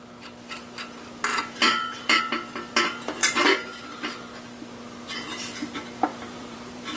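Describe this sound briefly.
Small bolts and metal engine parts clinking and tapping together as they are handled and fitted by hand, in several short clusters of sharp clicks, with a steady low hum underneath.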